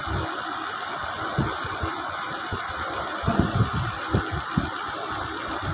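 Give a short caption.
Steady mechanical hum and hiss, like a fan or distant engine.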